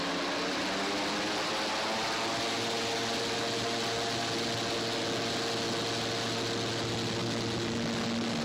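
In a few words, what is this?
gyrocopter engine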